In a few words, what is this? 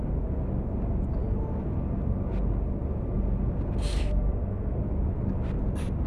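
eating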